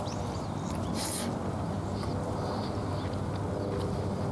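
Mouth noises of a man eating a bento with chopsticks: two short hissing slurps about a second apart near the start, then chewing, over a steady low outdoor hum.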